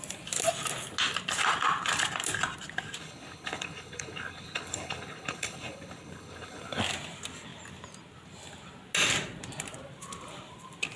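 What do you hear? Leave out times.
Hand-tool work on electrical wire up close: scattered clicks and snaps of pliers and handled wire, with light rustling between them.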